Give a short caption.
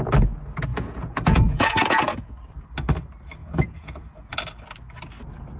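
Plastic clicks, snaps and rattles of a car's dome light and overhead console being unclipped from its metal clips and lowered from the headliner.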